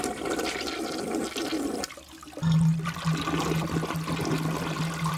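Toilet flushing, with water rushing. After a brief dip about two seconds in, a steady low hum joins the water.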